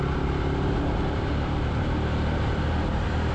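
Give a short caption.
A vehicle engine running steadily under load with road noise as it drives a rough gravel road.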